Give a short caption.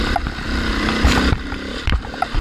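Dual-sport dirt bike's engine running under the rider on a rough trail, with clattering over rocks and ruts and a steady low wind rumble on the microphone.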